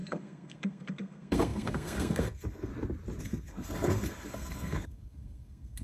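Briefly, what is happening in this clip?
Socket wrench and metal tools clicking and clinking irregularly while the upper starter motor bolt is undone on a VW 1.9 TDI, over a faint steady hum.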